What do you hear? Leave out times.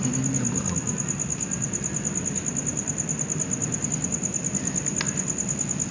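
Steady high-pitched chirring of crickets at night, with a few short sharp clicks.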